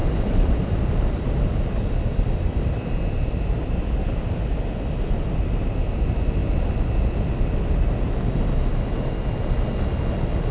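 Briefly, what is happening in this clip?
Wind buffeting the microphone of a camera moving along a paved road, heard as a loud, steady low rumble.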